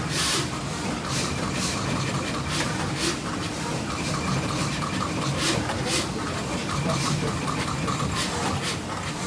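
Pick-and-place machine running: a steady low hum with a faint fast ticking, broken by short, irregular hisses of air every half second to a second.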